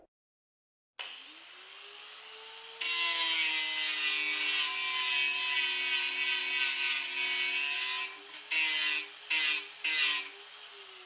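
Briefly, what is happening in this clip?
A short thump.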